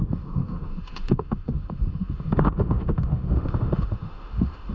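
Wind buffeting the microphone in a steady low rumble, with scattered knocks, clicks and rustles from handling the mesh catch bag and the fish.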